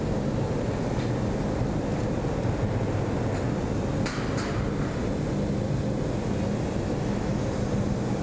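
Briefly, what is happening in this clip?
Steady, loud industrial din of steel-mill plant around a vessel of molten steel.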